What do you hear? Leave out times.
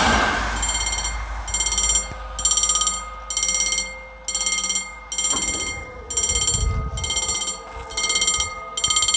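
Intercity passenger carriages passing at speed, with a loud rush of wheels on rail, over the level crossing's mechanical warning bell.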